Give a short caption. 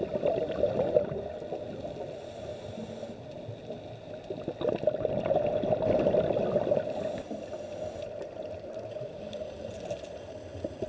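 Scuba diver breathing through a regulator underwater.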